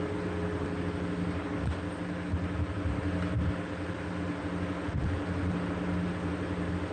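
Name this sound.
mechanical hum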